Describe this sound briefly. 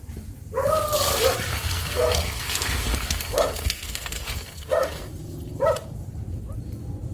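Water splashing as a metal pot of rice is tipped into a plastic colander to drain.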